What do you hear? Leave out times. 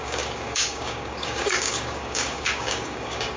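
Eating sounds: crisp bites into raw cucumber and chewing, heard as scattered short sharp clicks and crunches over a steady low hum.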